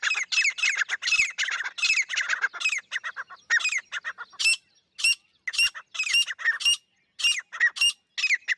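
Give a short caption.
Female grey francolin calling.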